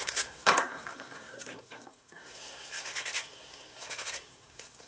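Edges of a paper strip being scraped and rubbed to distress them, in several bursts of quick rasping strokes, with one sharper, louder stroke a little under half a second in.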